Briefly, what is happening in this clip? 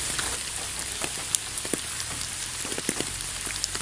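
Steady rain falling: an even hiss with many separate raindrops ticking sharply at irregular moments.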